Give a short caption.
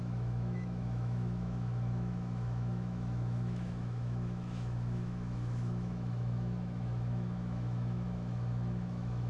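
Heat pump outdoor unit running in heat mode: the compressor's steady low hum with the condenser fan, holding an even level, with a couple of faint brief ticks.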